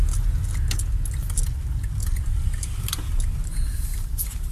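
A car's engine running, a steady low rumble heard from inside the cabin, with scattered light clicks and jingles of small loose objects.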